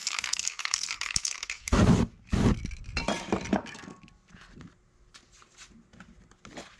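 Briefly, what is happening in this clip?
Aerosol spray paint cans hissing in long bursts, with knocks, clinks and scraping in between as cans and paper masking pieces are handled on the board.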